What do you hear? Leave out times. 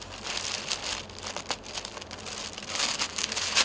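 Rustling and crinkling of suit cloth being handled and unfolded, with many short crackles and two louder stretches of rustling.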